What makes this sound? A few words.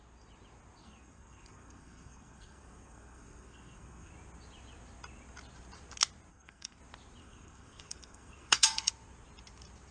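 airsoft pistol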